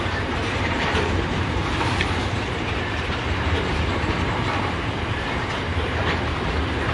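Loaded container freight wagons rolling steadily past, with a continuous low rumble and wheels clicking now and then over the track.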